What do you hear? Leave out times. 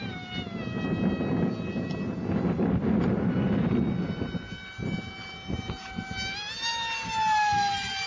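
Funjet RC plane's HXT 2845 2700kv brushless motor on a 4S pack spinning an APC 5x5 propeller: a high-pitched whine. Its pitch swoops up sharply and slides back down several times as the plane passes and the throttle changes. There are stretches of low rumbling noise on the microphone.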